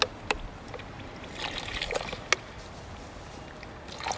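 Water pouring from a plastic water bottle into a zip-top bag of plaster of Paris powder, a faint trickle, with a few sharp crinkles and clicks of the plastic bag and bottle.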